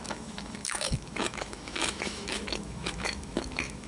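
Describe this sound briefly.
Close-miked chewing of a sushi roll.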